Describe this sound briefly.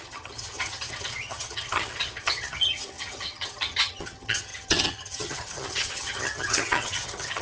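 Plastic ice-cube bag crinkling as ice cubes are pressed out of it and dropped clinking into a stainless steel tumbler of coffee. It comes as a run of irregular clicks and clatters.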